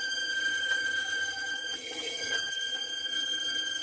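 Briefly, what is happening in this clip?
GreenBull v2 vertical 60-degree CNC router running a cut in a wood strip: a steady high whine from the machine's motors and spindle.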